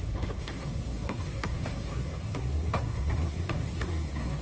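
Metal spatula and tongs clinking and scraping against a stainless-steel tray of fried noodles as they are stirred and scooped, in irregular sharp clinks about every half second. A steady low rumble runs underneath.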